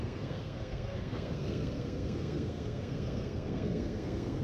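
Steady wind noise on the microphone over the continuous wash of surf.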